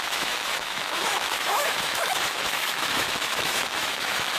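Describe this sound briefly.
Rain pouring steadily, with many sharp single drops tapping on the tarp overhead.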